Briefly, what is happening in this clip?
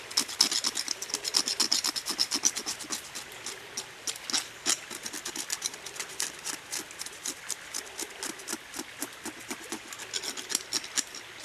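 Knife blade scraping the scales off a scalded crocodile's skin.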